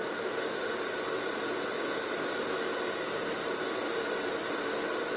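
Handheld hair dryer with a diffuser attachment blowing steadily on its low setting, a constant airy rush with a faint motor whine. A single click comes near the end.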